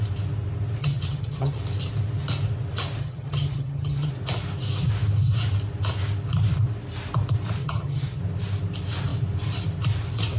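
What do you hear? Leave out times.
Scattered light clicks and taps of small objects being handled, over a steady low hum.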